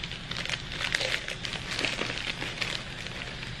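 Crinkly gift-basket wrapping being handled, giving irregular crackles and rustles.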